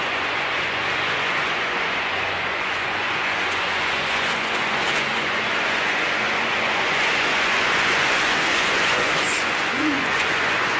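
High wind blowing over a Warbonnet Superfly hammock tarp, heard from inside the hammock as a loud, steady rush of noise that swells a little past the middle.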